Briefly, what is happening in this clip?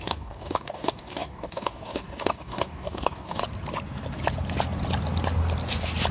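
A Siberian husky lapping milk from a plastic bowl.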